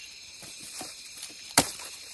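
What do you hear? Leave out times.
A machete chopping sugarcane stalks, cutting seed cane into lengths for planting.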